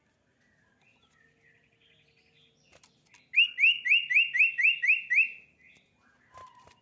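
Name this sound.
common iora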